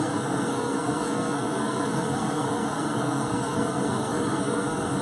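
Steady low hum with a faint hiss: room tone with no other event.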